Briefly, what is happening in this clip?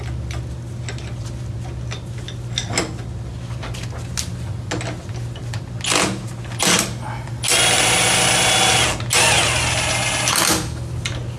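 Cordless power tool driving the forcing screw of a bearing puller to pull a bearing off a CVT secondary pulley shaft.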